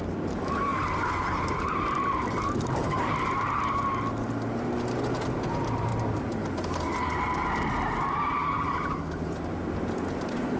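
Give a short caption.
A stock Ford Escort's engine revving up and down through an autocross run, heard from inside the car, with the tyres squealing in repeated bursts through the cone turns.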